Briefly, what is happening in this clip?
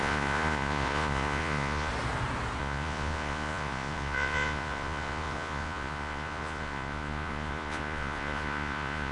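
City street traffic: cars passing close by.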